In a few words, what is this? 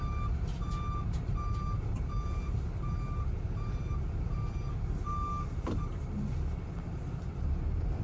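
dump truck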